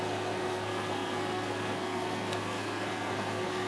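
Porsche 911 Turbo's flat-six idling steadily: an even hum and hiss with a faint constant tone, unchanging throughout.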